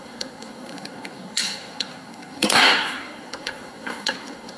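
Small metal clicks and taps as a ring is worked into the head of a Stanley 89818 3/8-inch ratchet with needle-nose pliers, with a louder clack near the middle.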